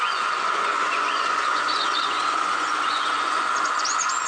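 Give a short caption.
OO gauge model trains running on the layout: a steady motor whine and wheel rumble on the track, with scattered bird chirps above it.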